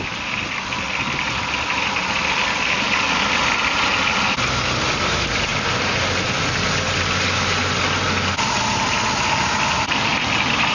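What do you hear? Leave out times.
Engines running steadily in a continuous drone.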